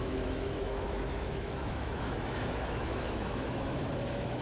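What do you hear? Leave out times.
Steady rumble of wind on the microphone and road noise while riding a bicycle.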